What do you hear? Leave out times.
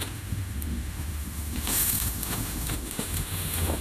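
Wood fire crackling under a pot in a clay stove, with scattered small ticks and snaps.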